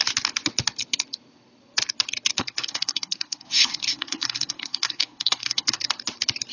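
Typing on a computer keyboard: a quick, irregular run of key clicks that pauses briefly about one and a half seconds in, then carries on.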